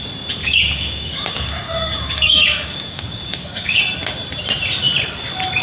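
A bird chirping: short high calls repeating every second or two, with a few sharp clicks among them.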